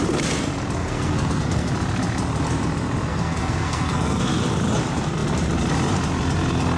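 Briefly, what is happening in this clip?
Off-road vehicle engine running throughout.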